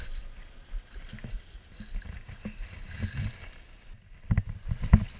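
Fishing reel being cranked to bring in a hooked steelhead, with faint mechanical ticking and a few sharp knocks near the end.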